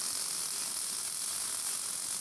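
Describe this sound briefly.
Robotic MIG welding arc, a steady crackling hiss as the torch lays a bead on a steel frame.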